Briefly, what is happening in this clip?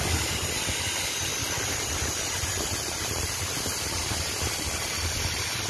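Angle grinder with a cutoff wheel cutting through the thin steel wall of an empty refrigerant cylinder: a loud, steady grinding.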